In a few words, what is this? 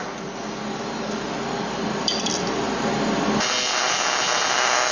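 TIG welder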